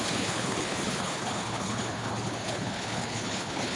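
Street floodwater washing and sloshing in a steady rush as cars push through it, with a vehicle engine running low underneath.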